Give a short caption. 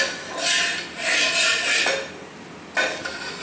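Metal spoon scraping and clinking inside an empty aluminium pressure cooker.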